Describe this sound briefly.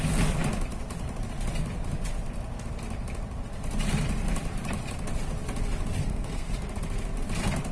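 A double-decker bus's engine running, with road noise, heard from inside the cabin. Several brief, louder surges of noise break through it.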